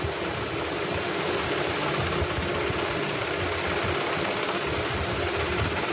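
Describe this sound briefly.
Steady mechanical hum and low rumble with a few brief knocks.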